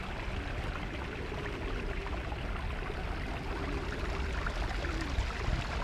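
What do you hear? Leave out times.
Steady rush of running water over a low rumble.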